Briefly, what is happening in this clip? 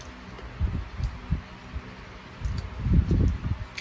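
Close-up eating sounds from chewing and sucking on cooked chicken feet: irregular wet mouth noises with small sharp clicks scattered through.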